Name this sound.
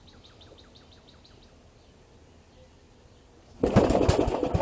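small engine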